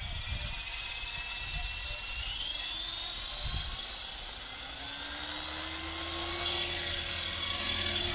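Electric 450-size RC helicopter spooling up: the motor and gear whine climbs steadily in pitch from about two and a half seconds in as the main rotor gathers speed, growing louder toward the end as the model lifts off.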